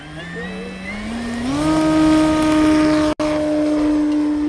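Radio-controlled 2 m model T-28 Trojan airplane's motor and propeller winding up in pitch as the throttle is opened for the takeoff run, then holding a steady high tone at full power as it lifts off. The sound drops out for an instant about two-thirds of the way through.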